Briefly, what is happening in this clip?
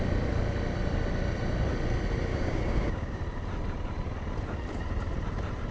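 Honda CRF dual-sport motorcycle's single-cylinder engine running as the bike is ridden along a trail.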